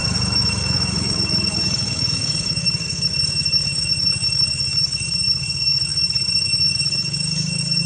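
Steady background drone: a constant high whine over a low rumble, with no distinct events.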